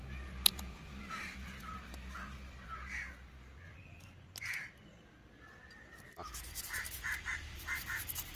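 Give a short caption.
Crows cawing again and again in short bunches of calls, over the scraping and clicking of a knife scaling a fish.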